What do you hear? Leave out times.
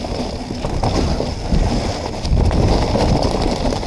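Mountain bike rattling and jolting down a leaf-covered dirt trail: tyres crunching over leaves and roots, with sharp knocks from the bike over bumps and wind rumble on the microphone.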